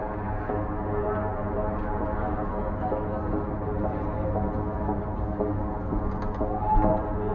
Tallinn, Baltijaam R-Kiosk handrail - Tallinn, Baltijaam R-Kiosk handrail (recorded w/ kessu karu)
hidden sounds, resonance inside a hand railing outside a newspaper shop at Tallinns main train station